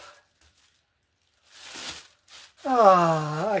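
Mostly quiet, with a short soft rustle of plastic packaging being handled about two seconds in, then a man's drawn-out voiced 'okay' near the end.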